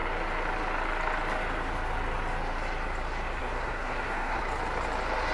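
Police helicopter flying overhead, its rotor and engine noise steady and continuous.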